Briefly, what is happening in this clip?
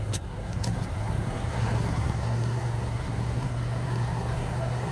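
Vintage Mack truck engine running under way, heard from inside the cab.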